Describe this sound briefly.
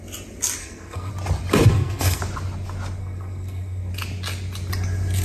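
A young monkey biting and chewing a raw cucumber, with many short crunching bites.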